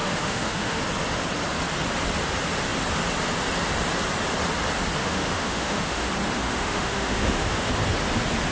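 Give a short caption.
Steady rush of a waterfall and mountain stream cascading over rocks, an even hiss with no breaks.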